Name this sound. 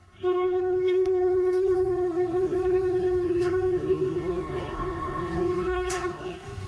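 horn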